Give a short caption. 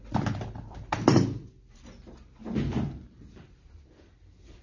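Knocks and thuds of a heavy finned electric-motor stator housing being shifted on a workbench.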